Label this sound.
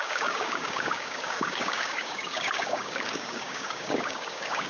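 water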